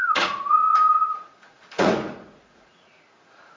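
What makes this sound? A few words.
whistling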